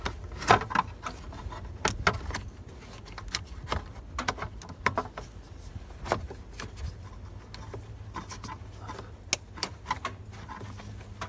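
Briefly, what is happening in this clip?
Keys jangling on their ring, with scattered clicks and rattles, as a replacement ignition switch is worked into place under the steering column while the key is turned.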